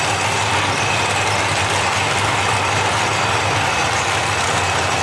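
Drag-racing street car engine running loud and steady: a constant low drone with no revving up or down.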